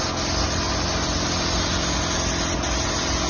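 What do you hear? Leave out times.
Compressed-air paint spray gun spraying in a steady hiss that breaks off briefly a few times as the trigger is let go between passes, over a steady motor hum.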